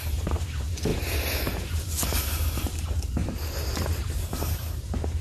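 Footsteps on wooden boardwalk planks, about two steps a second, over a steady low rumble.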